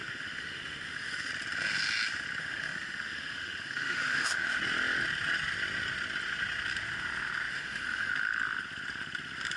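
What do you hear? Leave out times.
Off-road motorcycle engine running on board while trail riding, rising and falling with the throttle over rough ground. There is clatter and an occasional knock from the bike over the bumps.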